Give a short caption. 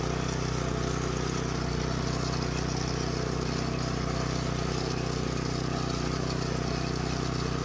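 Yard Machines 5 hp tiller's small single-cylinder gas engine running steadily under load while its tines churn through soil.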